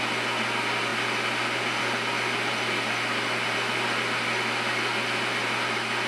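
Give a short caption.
Small metal lathe running steadily, turning down a valve spool between chuck and live centre with a light cut; an even motor and gear hum throughout.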